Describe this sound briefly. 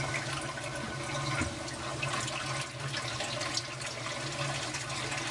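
Water trickling and splashing steadily as it drains off an algae turf scrubber screen tipped to one side in its box, over a steady low hum.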